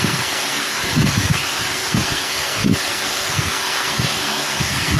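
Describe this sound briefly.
Steady fan-like hiss with scattered soft, low thumps.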